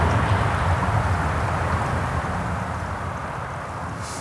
Jackson Marsh State Wildlife Area, Wisconsin, USA - Jackson Marsh - Site of July 2012 fuel pipeline leak
Gurgling creek beneath massive temporary timber roadway, constructed atop frozen marsh. Pipeline leak repair to start this week. The site still smelled of gasoline, of which 54,600 gallons spilled in July 2012. Buckeye LLP owns this line, which runs from East Chicago, Indiana, to Milwaukee and Green Bay. Pipeline contains gasoline, jet fuel, and diesel lines.
Wisconsin, United States of America